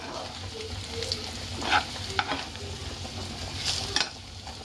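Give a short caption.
Chicken wings sizzling in a frying pan of butter and honey while a metal spoon stirs them, scraping and tapping against the pan. Irregular clicks over a steady sizzle.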